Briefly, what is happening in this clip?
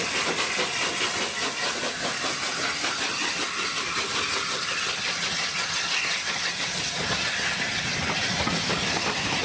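LNER A1 Pacific No. 60163 Tornado, a three-cylinder steam locomotive, passing close by with a steady hiss of steam escaping at its cylinders.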